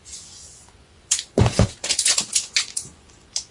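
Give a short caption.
Plastic shrink-wrap on a box of 5.25-inch floppy disks crinkling as the box is handled.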